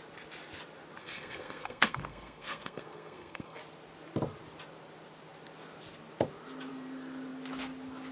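A young lop-eared rabbit moving about on a cloth-covered table: light scratching and tapping of its paws, with three sharper knocks about one and a half, four and six seconds in.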